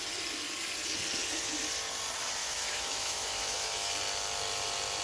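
Small solar-powered electric water pump running steadily with a motor hum, its hose jet spraying into a tub of water.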